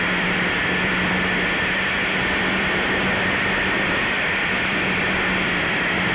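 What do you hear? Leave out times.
RC model airplane's motor and propeller buzzing loudly right in front of the microphone, over a steady rush of wind.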